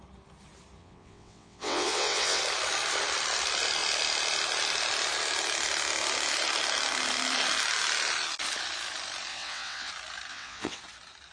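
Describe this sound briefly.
Chainsaw cutting the old frond bases off a date palm trunk.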